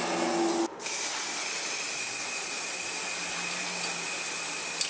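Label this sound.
spray can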